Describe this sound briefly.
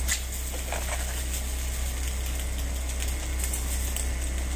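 Loud steady low rumble of commercial kitchen equipment under light clicks and scrapes of chopsticks against a nonstick frying pan as a thin egg sheet is loosened.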